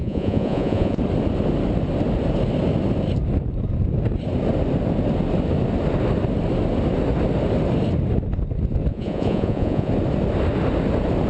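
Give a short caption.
Airflow buffeting the microphone of a paraglider pilot's camera during a winch-towed climb: a loud, steady, low rumble of wind noise.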